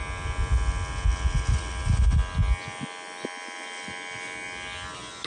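Electric hair clippers buzzing steadily while cutting short hair, with low uneven rumbling during the first three seconds and a sharp click near the end.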